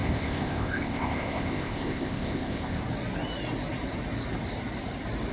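Steady rural outdoor background with an even, continuous insect drone and a low rumble underneath.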